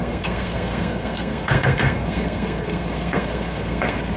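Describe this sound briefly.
Wooden spoon stirring diced carrots and onions dusted with flour in a nonstick frying pan.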